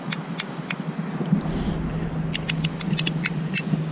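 Water dripping and lapping against a kayak hull: a quick, irregular ticking of small plinks.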